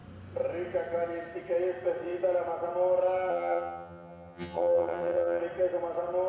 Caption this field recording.
The soundscape was recorded in the town of suba at 10 am, in a residential area, it is a place with little traffic, but nevertheless you can hear people, a dog, cars and the man who passes by selling his product.